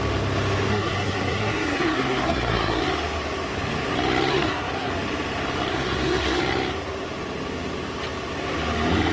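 Off-road trial buggy's engine revving in repeated surges while it is stuck in a deep mud pit, with its tyres churning the mud. A thin high whine rises and falls with each rev.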